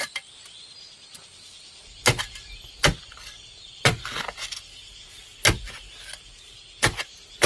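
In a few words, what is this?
digging tool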